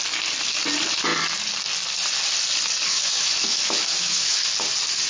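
Chopped tomatoes and shallots sizzling in hot oil in a steel kadai, just after the tomatoes go in, with a spatula stirring them and scraping the pan a few times.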